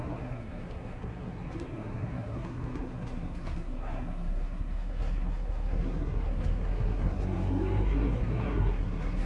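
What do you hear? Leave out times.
Street traffic.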